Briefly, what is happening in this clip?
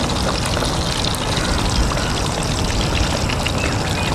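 Breaded chicken cutlets deep-frying in hot oil: a steady sizzle with fine crackling.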